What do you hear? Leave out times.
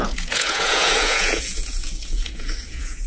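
Close-miked crunching and chewing of crispy Honey Combo fried chicken, with many sharp crackles from the coating.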